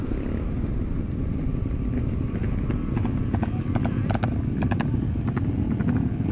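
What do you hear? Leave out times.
Supermoto motorcycle being ridden, its engine running steadily.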